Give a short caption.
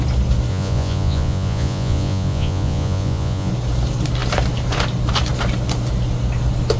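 Paper being handled.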